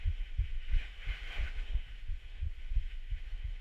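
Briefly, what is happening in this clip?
Bicycle ridden over packed snow, heard through a bike-mounted camera: a constant low, jumbled thumping of wind and ride vibration on the microphone under a steady hiss, with a few brief louder bumps and one sharp tick.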